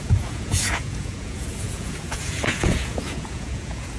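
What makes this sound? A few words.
sticker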